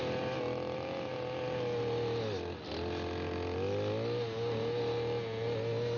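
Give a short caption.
Backpack brush cutter engine running at high revs as its metal blade cuts tough, dense grass, a steady high engine note.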